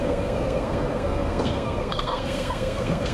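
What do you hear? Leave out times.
A steel wok ladle scraping and clinking against the wok as oysters are stir-fried in sizzling, bubbling sauce.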